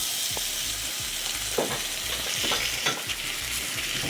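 Marinated whole pomfret sizzling in hot oil in a frying pan, a steady hiss with a few sharp crackles.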